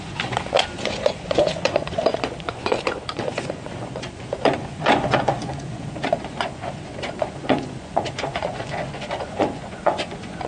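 Irregular light clinks and knocks: boots on the rungs of an aluminium ladder and a loaded tool belt jangling as a man climbs and handles boards. A few sharper knocks stand out.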